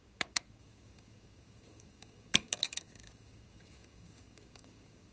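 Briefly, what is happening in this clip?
Scattered sharp clicks and taps of small plastic cosmetic cases and caps being opened and handled.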